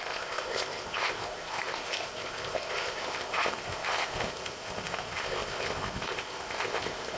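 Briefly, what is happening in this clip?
Kayak paddling on calm water: small irregular splashes and drips as the paddle blades dip in and lift out.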